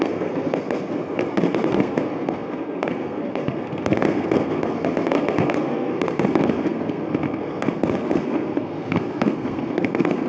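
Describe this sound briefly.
Aerial fireworks going off in a continuous barrage of many overlapping bangs and crackles, with no let-up.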